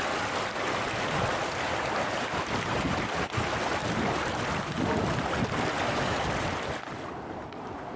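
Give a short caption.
Wind on the microphone with a steady rush of wind and water for about the first two-thirds.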